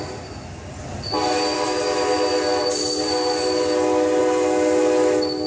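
Amtrak passenger train's air horn: a brief note right at the start, then one long steady chord from about one and a half seconds in, over the noise of the cars rolling past. It cuts off suddenly near the end.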